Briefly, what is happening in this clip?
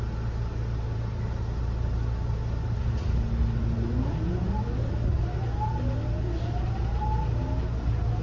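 Low hum inside a JR 207 series motor car standing at the platform.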